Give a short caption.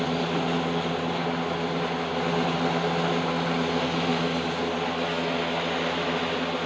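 Kishan Jyoti winnowing machine running: its fan motor hums steadily under a rush of air and grain pouring through the chute.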